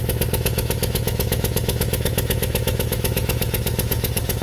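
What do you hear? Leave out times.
Subaru boxer engine running with a spark plug blown apart in the head.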